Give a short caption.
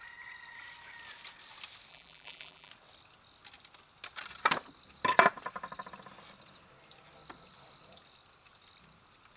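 Bamboo poles knock and clatter against each other as they are picked up and laid down.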